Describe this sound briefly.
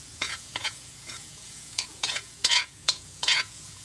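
Metal spatula scraping and knocking against a metal wok in irregular strokes, stirring garlic, onion and chorizo that sizzle steadily in oil underneath.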